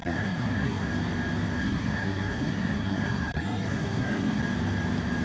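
Steady mechanical hum with a faint constant high tone and a low drone.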